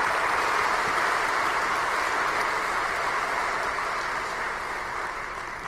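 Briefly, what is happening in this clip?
A large audience applauding.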